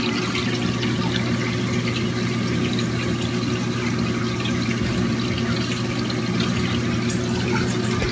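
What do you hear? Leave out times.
Reef aquarium water circulation running: a steady wash of moving water over a constant low hum.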